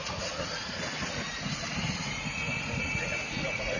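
Battery-driven Lely feeding robot moving over snow, with a faint steady electric whine coming in about halfway, under indistinct voices and outdoor background noise.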